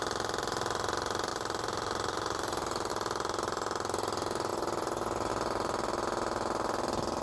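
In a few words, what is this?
jackhammer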